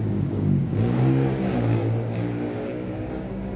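An engine revving, rising and falling in pitch several times, loudest about a second in and easing off toward the end.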